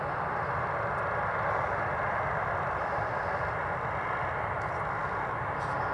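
Boeing 747-400's four Pratt & Whitney turbofan engines running at taxi power as the jet taxies: a steady, even rush of engine noise.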